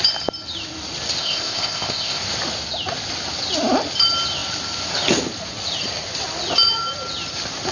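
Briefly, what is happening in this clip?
An Asian elephant feeding on banana leaves and stems: rustling leaves and crunching, snapping stems.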